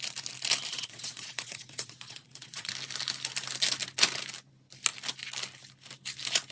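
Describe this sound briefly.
Plastic food packaging rustling and crackling in hands in irregular bursts as packets from a meal-kit box are handled and opened, over a faint steady hum.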